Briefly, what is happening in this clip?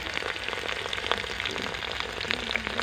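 Thin stream of water from a homemade mini pump's outlet tube splashing into a shallow muddy puddle: a steady crackling patter scattered with small drips and splashes.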